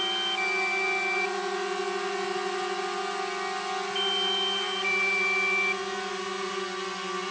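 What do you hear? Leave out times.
DJI Mavic Mini's propellers buzzing steadily as it hovers and moves.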